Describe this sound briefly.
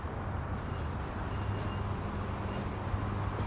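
Light-rail train running along an elevated track: a steady low rumble.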